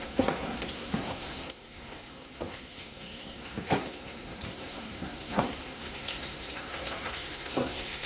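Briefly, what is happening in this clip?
Onion bhaji batter frying in hot oil in a cast-iron skillet: a steady sizzle with scattered crackles and pops.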